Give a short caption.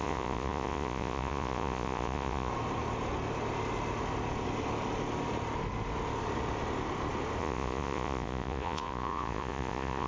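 Four-stroke 270 cc go-kart engine running hard through a lap, its pitch rising and falling with the throttle.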